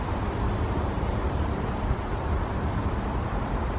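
A cricket chirping faintly, one short high chirp about once a second, over a steady low rumble.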